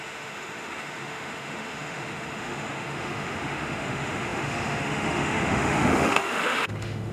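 Road and engine noise heard from inside a moving vehicle's cab, a steady rumble that grows louder over about six seconds, then cuts off abruptly near the end to a quieter low hum.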